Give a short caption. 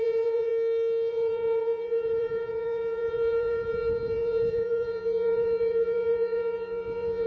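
Federal Signal Thunderbolt 1000 outdoor warning siren winding up.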